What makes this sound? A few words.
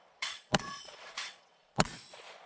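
pistol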